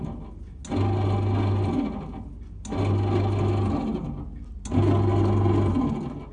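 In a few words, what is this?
bread machine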